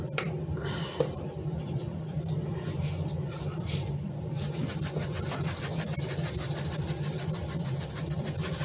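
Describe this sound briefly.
Table-grind black pepper shaker being shaken over fish fillets.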